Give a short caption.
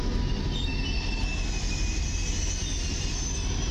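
PKP Intercity ED250 Pendolino electric train moving along the platform close by.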